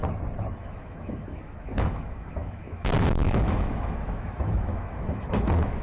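Aerial fireworks shells bursting: several sharp bangs, the loudest a little past two and a half seconds in, over a steady low rumble from the display.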